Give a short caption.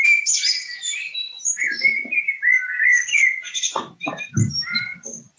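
Birdsong: a busy run of quick chirps, trills and gliding whistled notes.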